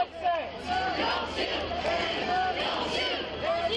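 Crowd of protesters shouting, many raised voices overlapping at once.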